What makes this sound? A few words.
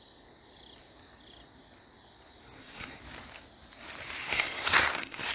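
footsteps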